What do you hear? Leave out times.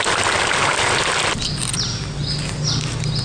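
Spring rolls deep-frying in a wok of hot oil.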